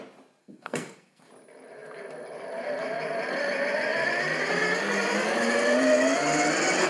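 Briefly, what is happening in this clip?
Red electric ride-on toy car: a few clicks and knocks.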